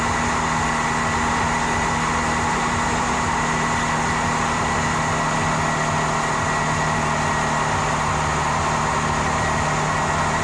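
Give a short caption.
Mitsubishi PS100 four-cylinder diesel truck engine, fitted as a boat's inboard, running at a steady speed.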